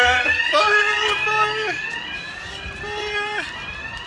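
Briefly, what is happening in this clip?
Building fire alarm sounding a fast-repeating rising sweep, with voices over it. It grows fainter.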